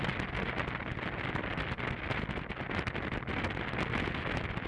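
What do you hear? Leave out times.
Wind noise on the microphone over a BMW R 1200 GS Adventure's flat-twin engine while riding.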